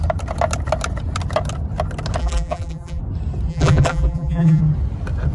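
Ratchet wrench clicking rapidly as the 17 mm steering-wheel nut is loosened, then a single loud knock about three and a half seconds in.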